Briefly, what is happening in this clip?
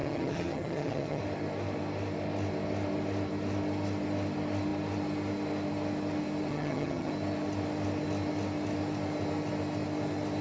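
Samsung WW90 front-loading washing machine running through its pre-wash spin, the drum motor turning at a steady speed with a steady hum and whine.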